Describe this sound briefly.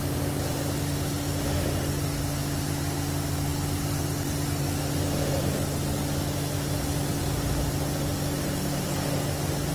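Hardinge-Bridgeport GX 1600 CNC machining center's spindle running free with a steady hum and no cutting.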